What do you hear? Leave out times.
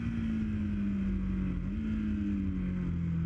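Motorcycle engine running under way, its note rising and falling with the throttle and dipping sharply several times, over steady wind rush on the microphone.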